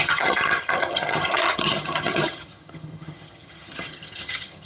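Bundles of spliced rope with metal shackles and pulleys being handled and set down on a wooden table: rope rustling and metal fittings clinking, busiest in the first two and a half seconds, with a few more clinks near the end.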